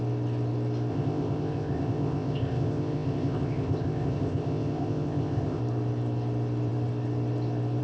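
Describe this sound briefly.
Aquarium filter pump running: a steady low hum with water trickling and splashing.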